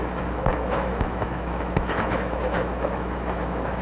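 A few sharp clicks of press camera shutters over a steady low hum, with faint murmuring voices in the background.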